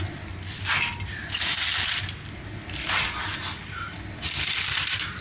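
Chopped fresh spinach leaves rustling and crunching as a hand presses and spreads them in a clay cooking pot, in about four short bursts.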